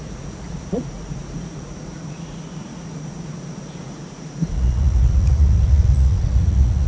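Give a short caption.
A steady, high-pitched insect drone.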